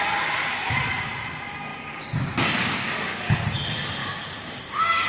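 A volleyball being struck during a rally in a large gym: several sharp smacks that ring in the hall, the loudest about three seconds in, with players' voices.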